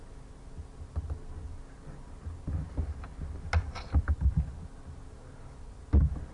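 Irregular low thuds and a couple of sharp clicks from a computer mouse and desk being handled close to the microphone, over a faint steady hum.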